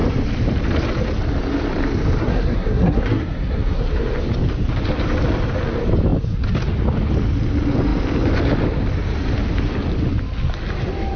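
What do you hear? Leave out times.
Wind buffeting the camera microphone over a downhill mountain bike rolling fast on packed dirt, with tyre noise and scattered knocks and rattles from the bike over the bumps.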